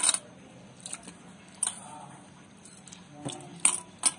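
A hand squeezing and mashing cooked raw-mango stones in a steel bowl of watery pulp: soft wet squelches and splashes, with a few short sharp clicks near the middle and towards the end.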